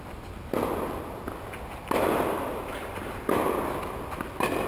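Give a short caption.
Tennis balls being struck and bouncing: five sharp pops at uneven intervals.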